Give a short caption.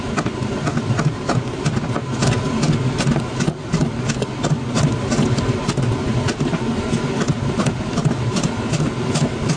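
Kitchen knife slicing fresh red chillies on a cutting board.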